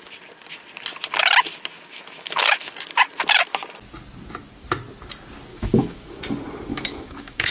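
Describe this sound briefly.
A screwdriver backing small screws out of a plastic Roomba wheel module: a series of short squeaks and scrapes from the screws turning in the plastic housing.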